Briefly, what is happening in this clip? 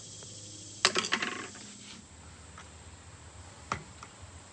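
Hand tools, a hot glue gun and a utility knife, being set down and handled on a wooden butcher-block tabletop: four short clusters of knocks and clatters.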